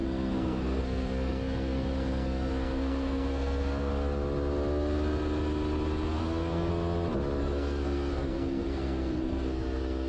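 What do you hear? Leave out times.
Aprilia Tuono V4 Factory's V4 engine under way, its pitch climbing and falling over and over as the bike accelerates and slows, with sudden drops at the gear changes.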